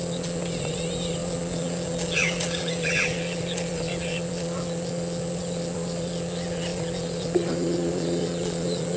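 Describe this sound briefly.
Outdoor bush ambience: a steady high insect drone over a constant low hum.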